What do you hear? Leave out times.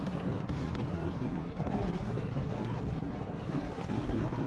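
Steady wind roar buffeting the microphone of a camera mounted low on the side of an MTI powerboat running at speed, mixed with the rush of water and the boat's running noise.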